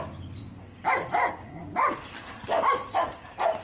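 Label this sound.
dog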